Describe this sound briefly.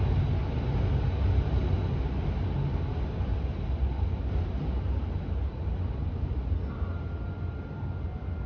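Low, steady rumble of a Toei 12-600 series subway train standing at an underground platform, slowly growing quieter.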